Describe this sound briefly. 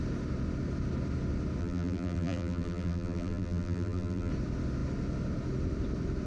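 Excavator-mounted vibratory hammer rig for driving concrete sheet piles running steadily with a dense, even drone.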